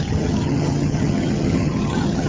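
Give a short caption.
Racing kart engine of the Honda class running at speed on track, a steady, loud engine note.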